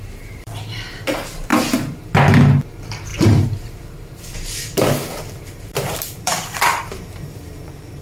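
Kitchen things being handled and set down: a string of about seven separate knocks and clunks, the loudest two coming about two and three seconds in.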